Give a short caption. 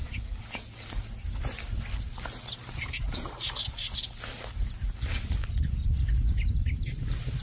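Tall grass rustling and crackling as it is handled and walked through, many small crackles with a low steady hum underneath.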